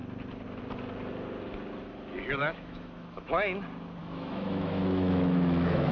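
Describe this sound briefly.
Propeller airplane flying low overhead.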